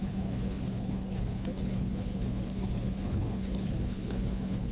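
Steady low electrical hum over background rumble, with several faint mouse clicks, some in quick pairs.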